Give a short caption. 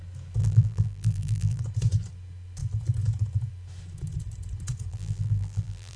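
Typing on a computer keyboard in several short bursts of rapid key clicks, over a steady low hum.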